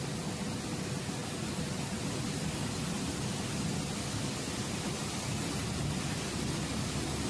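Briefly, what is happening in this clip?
Air-bubble sweet corn washing machine running: water churning and hissing steadily in its stainless tank, stirred by air bubbles and spray bars.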